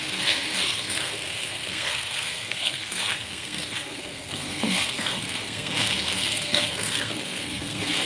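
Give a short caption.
Shrimp sizzling in hot oil and sauce in a nonstick wok, a steady hiss broken by the clicks and scrapes of a spatula stirring them.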